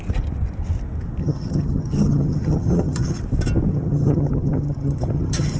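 Wind buffeting the microphone, a loud, steady low rumble, with a few short scrapes and crunches from footsteps on pebbly beach sand now and then.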